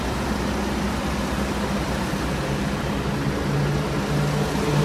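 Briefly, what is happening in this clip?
Steady road traffic noise.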